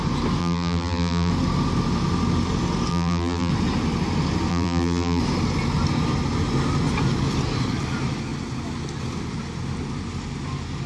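JCB 4DX backhoe loader's diesel engine running steadily as the machine drives with a loaded front bucket; the sound drops somewhat about eight and a half seconds in.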